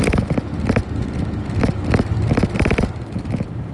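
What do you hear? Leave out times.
City bus driving, heard from inside the cabin: a steady engine and road rumble with a low hum.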